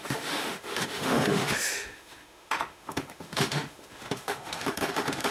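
Small screwdriver working screws out of a docking station's circuit board, with clicks and taps of the metal shield and plastic case being handled. A scraping rustle comes first, then a run of irregular sharp clicks from about two and a half seconds in.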